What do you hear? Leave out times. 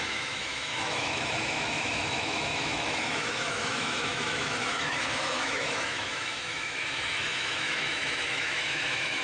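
Handheld gas torch flame hissing steadily as it heats copper pipe joints on a brass shower diverter valve for soldering.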